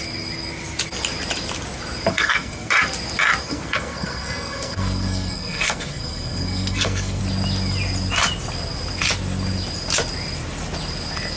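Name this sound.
insect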